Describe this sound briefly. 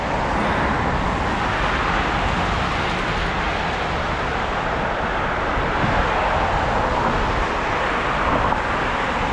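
Road traffic passing on a busy town road, heard from a moving bicycle: a steady whoosh of cars and tyres over a low rumble.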